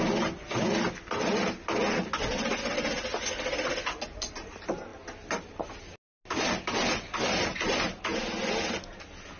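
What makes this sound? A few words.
sewing machine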